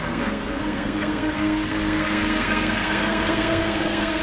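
Audi A6 C6's 4.2-litre V8 idling steadily through its quad exhausts.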